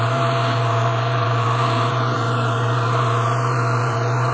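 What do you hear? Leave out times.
Metal lathe motor running steadily with a low hum while a carbide insert turns a metal nozzle part.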